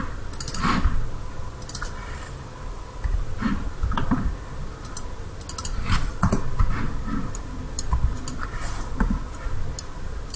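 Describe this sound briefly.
Computer mouse and keyboard clicks, irregular and many, as a 3D modeling program is worked, with low desk thuds under them.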